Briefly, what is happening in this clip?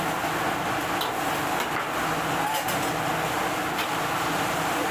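Steady roar of a commercial kitchen's gas wok burners and range exhaust, with a constant hum.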